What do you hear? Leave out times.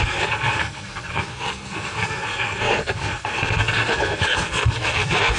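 Handling noise on a carried camera's microphone.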